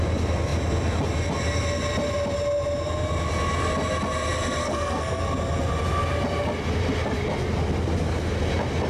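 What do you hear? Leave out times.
A train moving through a station with a steady low rumble.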